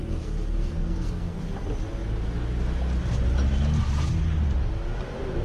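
Daihatsu Feroza's engine running under load, heard from inside the cabin, its pitch rising and falling as the vehicle drives over a muddy forest trail. A few light knocks and rattles come through, most of them about three and a half seconds in.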